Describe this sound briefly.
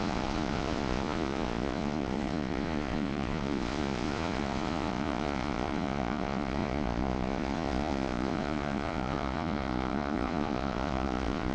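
Propeller aircraft engine running loud and steady at one unchanging pitch.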